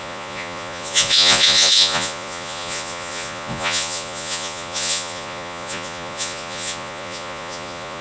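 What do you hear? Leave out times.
Russian Blue kitten batting at a feather wand toy on a fabric chair cushion: soft knocks, rustling and light clicking.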